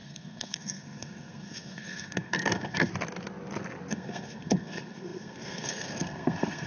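Clicks, knocks and rustling of someone handling a phone and moving about inside a car while getting out of it. Two sharp clicks come near the start, and the loudest knock comes about three seconds in.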